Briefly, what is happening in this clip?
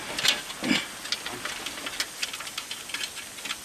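Scattered clicks and light knocks of hand work on a bicycle's metal parts, with short rustles.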